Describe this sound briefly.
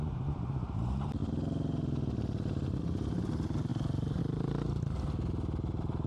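Several cars driving away one after another, starting with a classic MG roadster pulling out. Their engines rev up through the gears, the pitch climbing and dropping back at each change.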